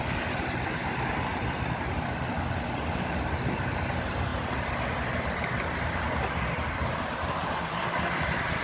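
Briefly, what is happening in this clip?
Steady road traffic noise from a busy multi-lane highway.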